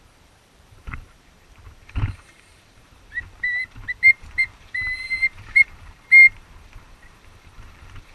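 Mountain bike disc brakes squealing in a string of short, high, fixed-pitch squeals, one held longer, as the bike is braked on a rocky descent. Two knocks of the bike over rocks come before the squeals, over a steady rumble of tyres and wind.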